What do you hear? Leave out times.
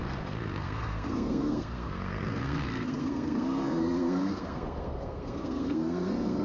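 Dirt bike engine under hard riding, revving up and easing off over and over.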